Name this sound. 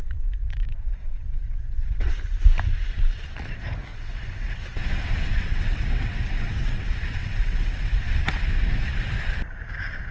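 wind and water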